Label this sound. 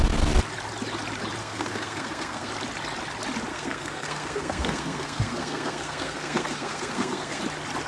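boat motor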